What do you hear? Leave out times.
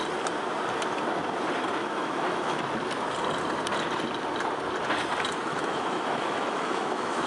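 R62A subway car running through a tunnel, heard from on board: a steady rumble of wheels on rail with scattered clicks.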